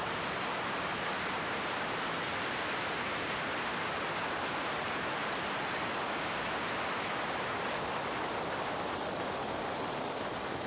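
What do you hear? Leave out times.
Steady loud rush of wind buffeting the microphone on an open Caterham Seven R300 at track speed, with the car's engine note faintly underneath.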